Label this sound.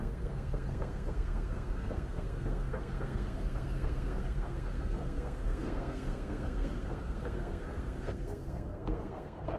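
escalator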